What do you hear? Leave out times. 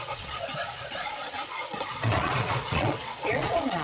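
A wire whisk stirring a thickening sauce in a metal saucepan, with scattered sharp knocks of the whisk against the pot. The sauce is being stirred until the xanthan gum thickens it.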